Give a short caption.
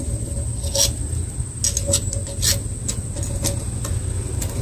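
Irregular metallic clicks and clinks as a hand-crank bar-mounted chain sharpener is adjusted and the pole saw chain is shifted in it.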